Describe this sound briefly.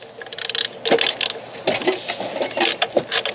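Hand ratchet clicking in quick runs, with short pauses, as the power steering pump's mounting bolts are tightened.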